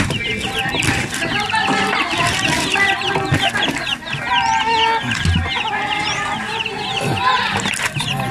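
Chickens clucking, with many short, quick chirping calls throughout, and a single knock about five seconds in.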